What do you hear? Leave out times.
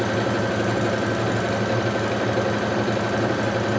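Electric sewing machine running steadily at speed, stitching a hem in blouse fabric.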